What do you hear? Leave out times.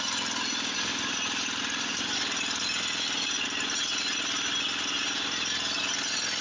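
Portable engine-driven water pump running steadily, pumping floodwater out.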